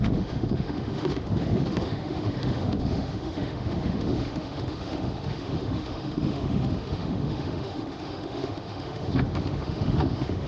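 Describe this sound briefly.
Mountain bike rolling over a rocky dirt trail: a steady rumble of knobby tyres on loose stones and dirt, with scattered sharp clicks and knocks from the bike, and wind on the microphone.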